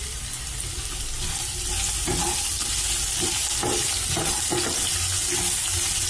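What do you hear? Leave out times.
Freshly added chopped vegetables sizzling in hot oil in a nonstick kadhai while a wooden spatula stirs them, scraping and knocking against the pan in short strokes.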